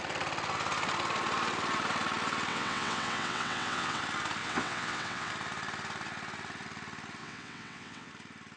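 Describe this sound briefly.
Neva MB-23 walk-behind tractor's small petrol engine running steadily.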